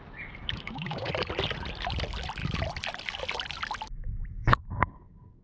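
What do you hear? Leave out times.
Water glugging into a round glass bottle held underwater.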